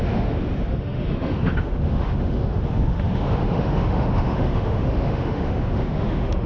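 Wind buffeting the microphone of a camera on a moving e-bike: a steady, loud low rumble.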